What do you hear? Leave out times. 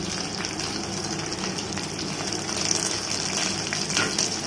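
Hot oil sizzling and crackling in a steel pot of tempering (dried red chillies, tempering seeds, shallots and onions) as fresh curry leaves are torn in by hand.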